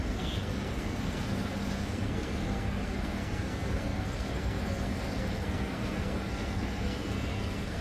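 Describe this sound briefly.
Steady road traffic noise of a busy city street.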